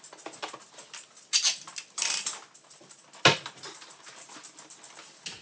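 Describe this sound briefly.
Cardboard box being cut and handled at a table.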